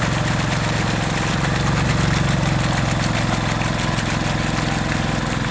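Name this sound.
ATV engine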